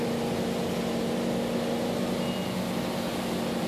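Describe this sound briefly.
Ski boat's engine running steadily at towing speed, with the rush of wind and water over the hull and wake.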